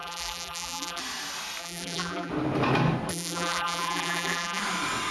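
Fadal VMC-6030 CNC vertical machining centre running, with a steady high whining hiss from its spindle and axis drives. About three seconds in, as the spindle head travels up, the hiss grows louder and a thin steady whine joins it.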